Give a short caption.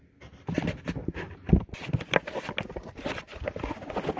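Scraping and clicking of a spoon against a glass baking dish as a caramel-glazed cinnamon roll is served, in bursts.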